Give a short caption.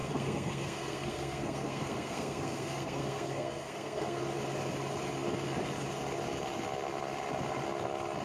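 Army helicopter hovering low, its rotors and turbine making a loud, steady drone with a constant low hum and rapid fluttering chop.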